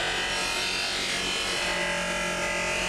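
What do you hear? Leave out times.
Bench grinder fitted with a buffing wheel running, with a piece of steel pressed against the spinning buff to polish it. Each contact adds a loud hiss over the steady motor hum, in several long stretches broken by short pauses where only the motor is heard.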